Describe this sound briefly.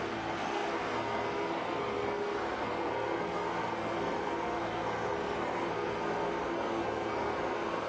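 Engines of a workover rig and its circulating pump running steadily under load, a loud continuous machine hum with many steady tones.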